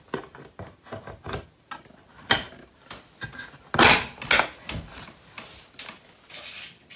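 Wooden drafting-table parts knocking and clicking as carriage bolts are pushed through the leg bracket's holes. There are scattered light taps throughout, and two louder wooden thunks about four seconds in.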